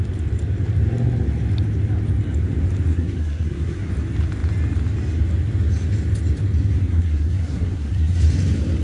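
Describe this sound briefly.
Cars driving slowly past on the road, their engines making a steady low rumble.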